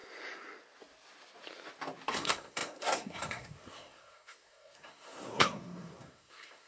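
A closet door being opened, a quick rattle of clicks and knocks about two and a half seconds in, with another louder knock about five and a half seconds in.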